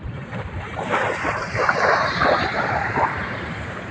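Small waves breaking and washing up a sandy beach, building about a second in and easing off toward the end.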